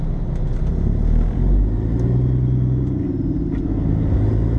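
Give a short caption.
Semi truck's diesel engine heard from inside the cab, pulling hard as the truck gets up to speed; its pitch climbs and drops back several times as it works up through the gears.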